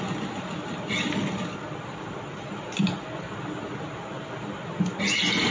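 Sewing machine stitching through cotton fabric in three short runs, the last and longest near the end, with a single sharp click a little past halfway.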